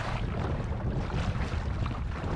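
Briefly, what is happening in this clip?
Wind buffeting the microphone in a steady low rumble, with sea water lapping and splashing against a kayak hull in frequent small bursts.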